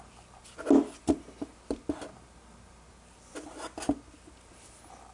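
Hard plastic rugged phone case and its kickstand clicking and tapping on a tabletop as the phone is propped up. There is a sharp click about a second in, a few lighter taps after it, then a soft rustle and one more click around four seconds in.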